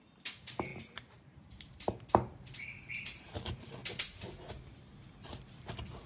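Cleaver knocking against a plastic cutting board in quick, irregular strokes as it slices raw moray eel meat. Short bird chirps come through a few times.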